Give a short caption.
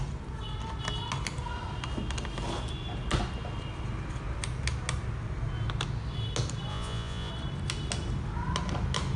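Irregular sharp clicks and taps of hands handling the internals of an opened Lenovo ThinkPad E15 Gen 2 laptop.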